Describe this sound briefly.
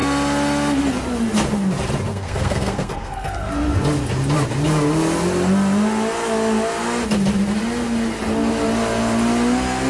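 BMW E30 M3's four-cylinder engine, heard from inside the rally car's cabin, running near its rev limit at full throttle.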